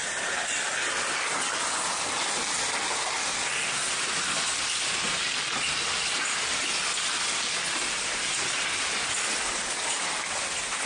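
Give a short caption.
Heavy hailstorm: hail and rain falling hard and steadily, a dense hiss full of small clicks as hailstones strike the ground, deck and plants.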